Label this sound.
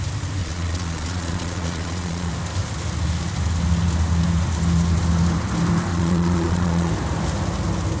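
grill sizzle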